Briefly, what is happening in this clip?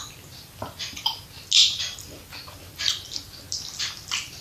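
Close-up eating sounds: wet mouth smacks and chewing of rice and dal eaten by hand, in irregular short clicks.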